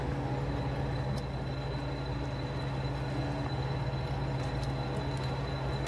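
Fishing boat's machinery running with a steady low drone and a faint high whine, while a giant tuna is hauled up alongside on a line. A few light clicks sound over it.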